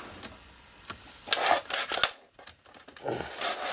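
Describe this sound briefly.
Handling noise: hands rubbing, scraping and tapping on plastic and metal parts, in several bursts of scraping with sharp clicks and quiet gaps between.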